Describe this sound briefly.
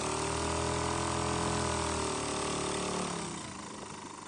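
Honda 2.3 air-cooled four-stroke outboard motor running hard with its pitch wavering as it pulls against a grapnel anchor snagged on the seabed.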